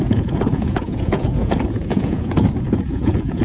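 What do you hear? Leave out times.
Alpine slide sled running fast down its fibreglass chute: a steady rumble with a quick, irregular clatter of clicks and knocks.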